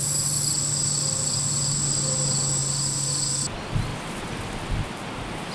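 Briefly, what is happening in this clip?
Insects trilling in a field: a steady high-pitched trill with a pulsing lower chirp and a low hum beneath.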